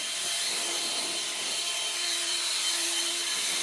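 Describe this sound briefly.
Cordless battery leaf blower running steadily at full blast, a rushing air noise with a steady motor whine.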